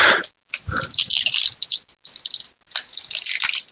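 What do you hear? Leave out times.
Foil trading-card pack wrapper crinkling and crackling faintly in the fingers as it is worked open by hand, in quick, irregular crackles.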